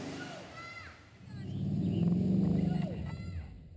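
An off-road vehicle's engine revving hard under load: it swells about one and a half seconds in, runs loud for a second or so, then eases off before the end. There are brief voices in the first second.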